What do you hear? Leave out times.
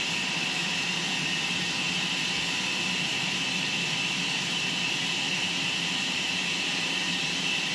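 Electric band sawmill running steadily, an even mechanical noise with a strong high hiss.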